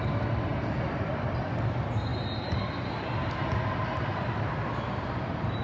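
Basketball being dribbled on a gym court during play, over the steady background noise of the hall.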